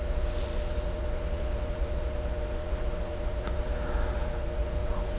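Steady low electrical hum with a few faint steady higher tones over it, the mains hum of a computer microphone setup. Two sharp mouse clicks break through, one at the start and one a little under four seconds in.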